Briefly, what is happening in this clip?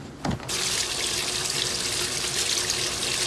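A few faint clicks.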